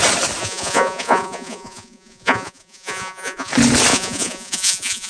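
Split kindling being stacked into a steel wood stove's firebox: two sharp wooden knocks against the metal about half a second in, each leaving a brief ring from the stove. In the second half comes a longer rustling, crinkling sound of something being handled.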